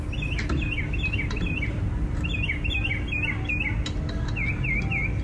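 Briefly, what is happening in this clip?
A small bird chirping in quick, repeated series of short chirps that go on nearly throughout, with a few sharp knocks of a spoon against a pot.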